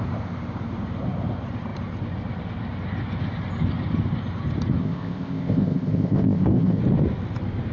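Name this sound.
train horn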